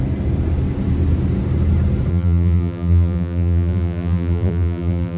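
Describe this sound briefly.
Bharat Benz sleeper coach running at speed, its engine and road rumble heard from inside the cabin.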